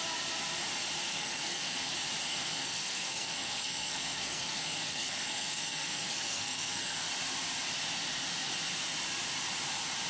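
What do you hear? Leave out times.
Large vertical band saw running and ripping lengthwise through a thick timber slab: a loud, steady noise of blade and motor that does not let up.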